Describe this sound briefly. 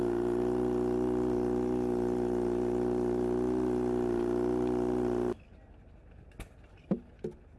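Pacific pumper portable fire pump, its power head a two-cylinder, two-stroke 5 hp Johnson outboard motor, running steadily while pumping water through a hose.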